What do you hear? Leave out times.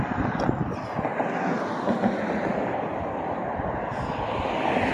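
Outdoor street noise.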